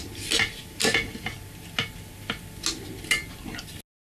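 A series of small, sharp plastic clicks and taps as a white wire connector is worked loose from the circuit board inside a Niche Duo grinder's housing, the loudest a pair about half a second and a second in. The sound cuts to dead silence near the end.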